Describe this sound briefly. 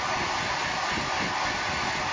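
Handheld hair dryer running steadily, a continuous rush of air with a faint steady whine, blowing hot air onto a jar lid to heat-shrink a plastic seal band around the cap.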